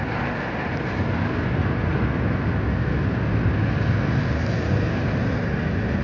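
Jet engines of an Airbus A320-family airliner on final approach with its landing gear down: a steady low rumble that grows a little louder after about a second.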